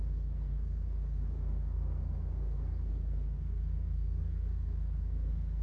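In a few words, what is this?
boat engine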